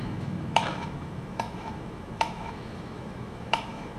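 Kitchen knife striking a cutting board as black olives are sliced: four short, sharp clicks about a second apart, the last after a longer gap.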